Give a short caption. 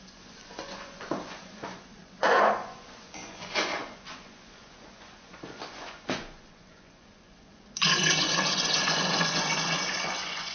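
Stainless steel pot handled against a plastic barrel.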